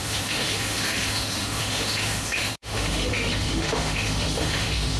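A steady rushing hiss, like running water, with a low hum under it, and short crackles and clicks from a plastic bag being handled and a spoon scooping ground ogbono. The sound cuts out for an instant about halfway through.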